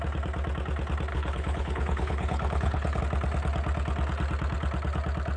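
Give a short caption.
Small vintage tractor's engine running steadily as it drives across grass, with a fast, even pulsing beat.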